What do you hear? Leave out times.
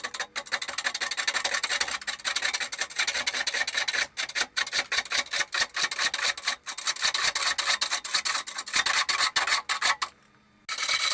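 A turning tool cutting into a large red oak bowl blank spinning on a wood lathe, a harsh scraping cut.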